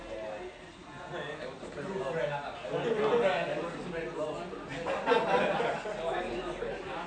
Soundscapes > Urban
Irish Pub
A small pub in Irland